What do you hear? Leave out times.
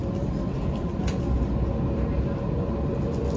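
Sydney Trains Waratah B-set electric train pulling away, heard from inside the carriage.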